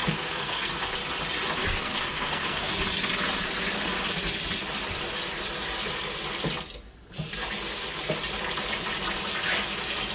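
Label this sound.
kitchen faucet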